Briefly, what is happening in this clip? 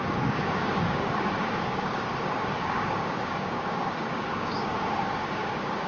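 Inland barge's engine running steadily: a continuous drone with faint humming tones that waver slightly in pitch.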